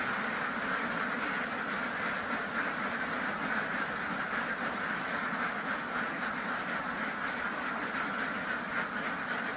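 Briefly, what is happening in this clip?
A large flock of domestic ducks quacking continuously, a dense, steady din of many birds at once with no pauses.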